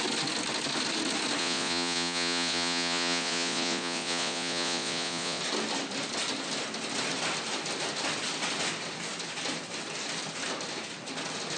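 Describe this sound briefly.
Hail and heavy rain pelting down: a dense, continuous clatter of many small impacts.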